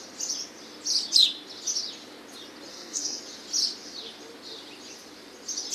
Shaikh Hamad Causeway, Manama, Bahreïn - Novotel Al Dana Resort - Barhain
Novotel Al Dana Resort - Barhain
Ambiance du matin du balcon de ma chambre d'hôtel